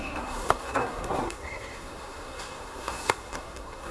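Fingers pressing and rubbing reinforced tape down over a servo on a foam wing: faint rustling with a few light clicks, a little louder about a second in and a couple of sharper ticks past three seconds.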